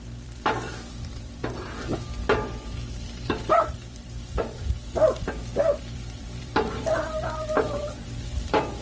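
Tri-tip steaks sizzling in ghee on the steel top of a Blackstone griddle, with a few sharp clicks of a metal spatula against the griddle.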